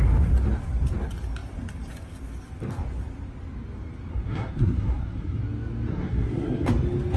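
Electric train pulling out and gathering speed, heard from inside the carriage: a low running rumble with a thump at the start, sharp clicks of the wheels over rail joints, and from about halfway a rising whine of the traction motors as it accelerates.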